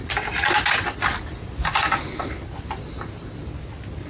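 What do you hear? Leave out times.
Soft handling noise.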